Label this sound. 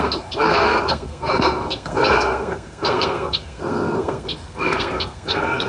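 breathing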